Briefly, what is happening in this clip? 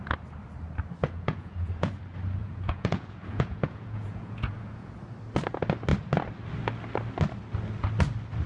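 Aerial fireworks shells bursting in the pre-finale of a display.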